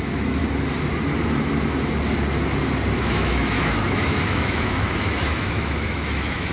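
City bus approaching through an enclosed tiled busway tunnel: a steady engine and tyre rumble that grows gradually louder as it nears.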